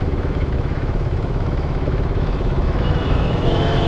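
KTM Duke 390's single-cylinder engine running as the bike rides through slow city traffic, a steady low rumble mixed with road and traffic noise.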